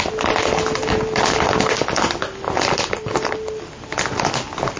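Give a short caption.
Crinkly plastic biscuit packet being crumpled and handled, a dense, continuous run of crackling rustles.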